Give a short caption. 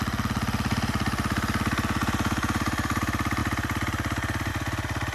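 A 2013 KTM 350 EXC-F's fuel-injected 350 cc single-cylinder four-stroke engine idling steadily.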